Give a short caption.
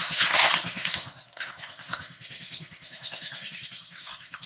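Hands splashing and squelching in shallow muddy water, groping through mud and wet leaves, in a string of irregular wet bursts.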